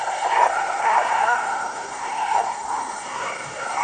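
Indistinct shouting from coaches and spectators in a gym during a wrestling match: short calls that rise and fall in pitch, over a low hubbub.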